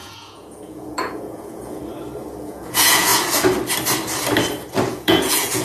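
Water pouring softly onto crushed jaggery in a steel bowl, then a metal spoon scraping and clinking around a steel pan, stirring jaggery into water to dissolve it, in repeated strokes that start a little past two and a half seconds in.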